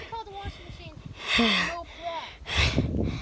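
A person sighs about one and a half seconds in, amid short, faint bits of speech, followed by a heavy, breathy exhale near the end.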